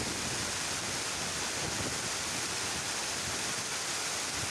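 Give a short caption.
Steady rain, an even hiss of falling water that holds at one level throughout.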